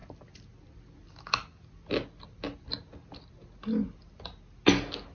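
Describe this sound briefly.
Close-up chewing and biting of pieces of baked cornstarch brick: irregular soft crunches and clicks.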